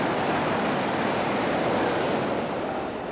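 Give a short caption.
E7 series Shinkansen trains passing through a station at high speed in heavy rain, a rushing of air and thrown-up spray with no clear tone.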